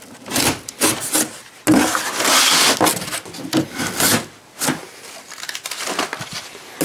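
Scissors cutting roll corrugated cardboard: a run of short cuts and two longer stretches of cutting, about two seconds in and near the end, mixed with the cardboard being handled.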